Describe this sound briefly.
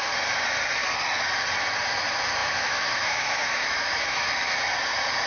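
Small handheld hair dryer blowing steadily while drying damp hair, its even rush of air wavering slightly as it is moved around the head.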